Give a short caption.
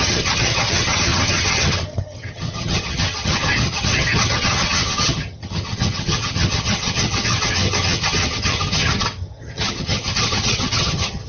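Ripe tomatoes being grated on a stainless steel box grater: fast, steady rasping strokes in runs, broken by short pauses.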